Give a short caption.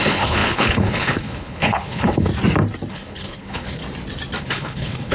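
Close-up mouth sounds of a person chewing and smacking a bite of food that is still hot, with breathing and a couple of short hums.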